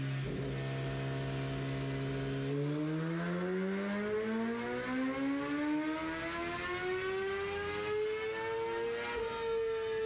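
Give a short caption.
Suzuki GSX-R1000R inline-four engine on a chassis dynamometer: a throttle blip.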